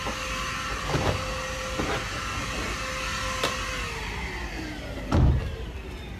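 Handheld cordless vacuum cleaner running with a steady whine and a few light knocks as it works over the car's driver's seat, then switched off about three and a half seconds in, its motor winding down in a falling whine. A car door is shut with a loud thump about five seconds in.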